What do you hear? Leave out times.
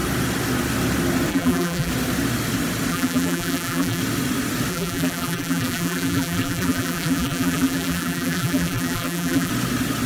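Kitchen range hood exhaust fan running with a steady, even hum.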